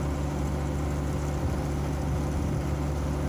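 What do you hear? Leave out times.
Rice combine harvester engine running with a steady low hum.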